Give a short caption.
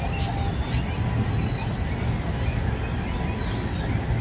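Steady low background rumble.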